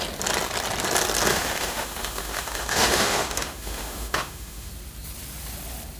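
Clear plastic wrapping crinkling and rustling as a 4-inch speaker is pulled out of it, loudest about two and a half seconds in, then a single sharp click.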